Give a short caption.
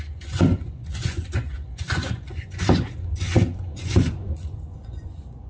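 Cleaver chopping green bell pepper on a wooden cutting board.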